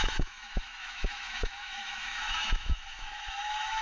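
A string of irregular sharp clicks and knocks, about eight in four seconds, over a steady hiss.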